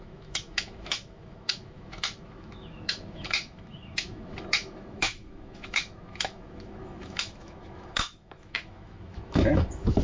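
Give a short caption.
Hand pop-rivet gun being squeezed to set rivets through an aluminium angle bracket.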